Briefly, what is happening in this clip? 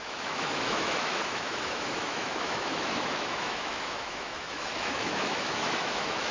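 Small ocean surf breaking and washing up a sandy beach.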